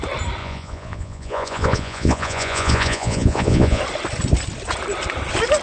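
Footsteps on a loose stony path, an irregular run of scuffs and knocks as several people and a dog walk over the stones.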